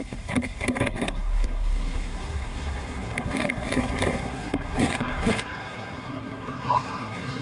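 Wind rushing over an action camera's microphone, with water spray and irregular cracks and knocks as a wakeboard is towed fast through marsh reeds. The low rumble drops out about five and a half seconds in, and a short beep sounds near the end.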